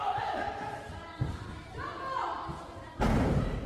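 A ball struck hard: one loud thud about three seconds in, echoing briefly under the court's metal roof, over players' shouts and chatter.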